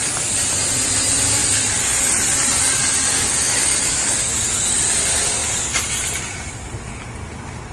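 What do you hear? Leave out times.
Ares Ethos QX 130 micro quadcopter's four electric motors and propellers, a high-pitched buzzing whine that grows louder as it flies in close.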